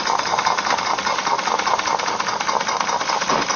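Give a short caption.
Mamod SP8 model steam beam engine running steadily on live steam with its regulator only slightly open, making a rapid, even mechanical beat.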